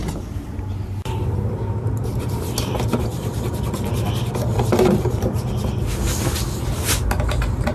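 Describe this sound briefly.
Hand tools and metal parts clicking, scraping and knocking while an old sewing machine is taken apart, with screwdrivers worked against its metal underside.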